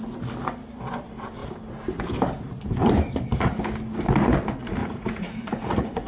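Packaging being handled and torn open by hand: irregular rustling, crinkling and small knocks, louder about two and a half and four seconds in.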